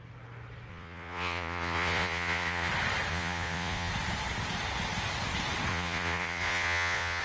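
InterCity 125 high-speed diesel train (Class 43 power cars with Mark 3 coaches) passing at speed. A low hum grows as it approaches, then from about one and a half seconds in there is a loud steady rush of wheels and air. The rush eases off near the end as the train recedes.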